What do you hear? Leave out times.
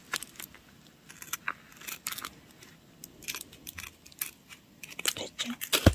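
Scissors snipping through a clear-taped paper squishy, mixed with the crackle and rustle of the stiff tape being handled, as irregular sharp clicks.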